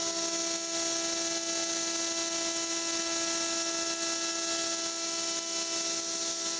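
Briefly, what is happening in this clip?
MultiCam MG Series CNC router cutting sheet material, its rebuilt Euro spindle giving a steady whine with several held tones over a strong rushing hiss from the cutting and dust extraction. The main tone dips briefly a couple of times.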